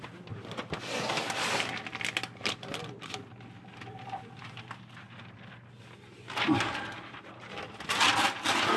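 Bursts of rustling and rubbing noise, loudest near the end, over a steady low hum.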